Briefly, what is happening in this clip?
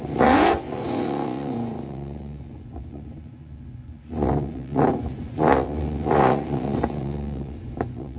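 Mustang V8 idling through a freshly fitted MBRP cat-back exhaust, heard at the tailpipe.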